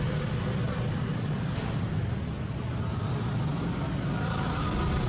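Street traffic: vehicle engines, motorcycles and cars among them, running steadily, with a crowd's voices mixed in.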